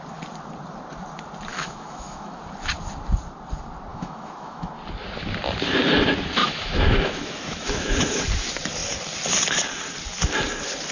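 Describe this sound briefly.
Footsteps and rustling through long dry grass and scrub as hunters climb a hillside, one hauling a stag carcass on his back.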